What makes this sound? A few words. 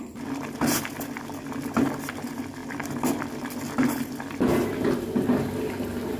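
kitchen utensils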